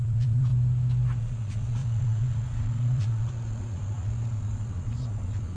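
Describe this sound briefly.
Steady low hum of the 1965 Pontiac GTO's 389 V8 idling, with crickets chirping.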